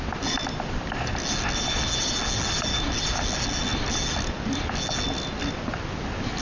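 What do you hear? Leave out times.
Spinning reel buzzing in patches and clicking while a hooked salmon pulls against a bent rod, with scattered light clicks and handling taps.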